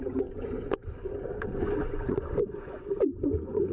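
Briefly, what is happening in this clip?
Swimming pool heard with the microphone underwater: a muffled steady hum with bubbling and many short knocks and splashes from people moving in the water.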